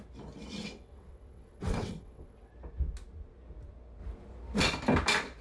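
A paintbrush knocked and pushed across a hard floor by a cat: a few light knocks and scuffs, then a louder cluster of quick clatters about four and a half seconds in.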